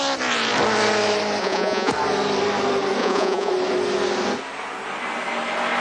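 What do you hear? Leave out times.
Group A Holden VL Commodore race car's V8 running at speed.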